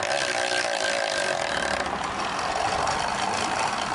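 Rear hub of a Xentis Mark 1 carbon wheel freewheeling at speed: a loud, fast ratcheting buzz from the freehub pawls with a wavering pitch. It starts suddenly just after the beginning and eases a little about halfway through.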